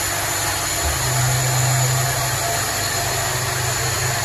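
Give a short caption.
Steady low mechanical hum of running machinery with a hiss over it.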